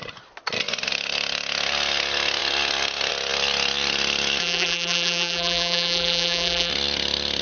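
Gas chainsaw started with a pull of the cord, catching about half a second in, then idling steadily.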